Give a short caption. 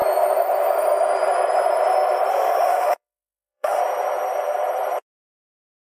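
Hotpoint WMA34 washing machine speeding up into a spin.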